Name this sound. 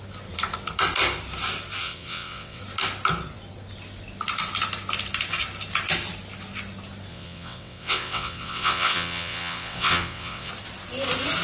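cat groomer brush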